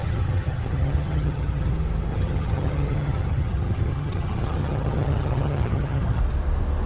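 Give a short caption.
Wind rushing over a GoPro's microphone on a moving bicycle, a steady low rumble, mixed with road and traffic noise from cars on the street.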